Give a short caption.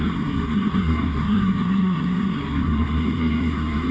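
Multicopter's electric motors and propellers running steadily close to the microphone, as heard from on board in flight.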